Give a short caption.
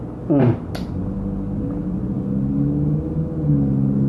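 Close-up eating sounds.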